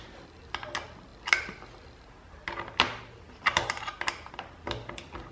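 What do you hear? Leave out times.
Torque wrench ratcheting in short, irregular runs of clicks as hex bolts on metal end-cap clamps are done up to a low torque of 5 newton metres.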